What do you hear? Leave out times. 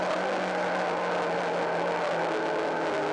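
Mitsubishi Lancer Evolution IX rally car's turbocharged four-cylinder engine running hard at a near-steady pitch, heard from inside the cabin.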